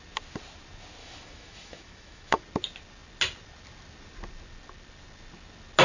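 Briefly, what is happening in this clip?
Handling sounds from a hand-held shaving razor: a few light clicks and taps spread out.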